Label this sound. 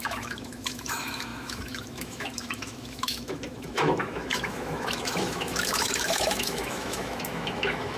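sink water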